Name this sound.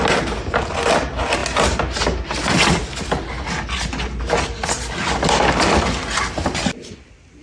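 paper bag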